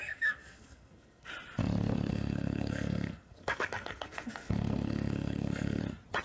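Bulldog snoring loudly in its sleep: two long, low rumbling snores, each followed by a quick rattling sputter.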